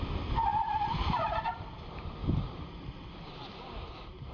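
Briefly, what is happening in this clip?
Off-road Nissan 4x4 engine revving in uneven bursts as it crawls up a steep rock ledge, mixed with wind on the microphone and indistinct shouting from onlookers.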